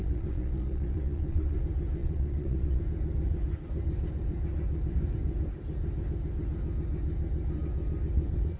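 An engine running steadily at constant speed, a low even hum with a few brief dips in level.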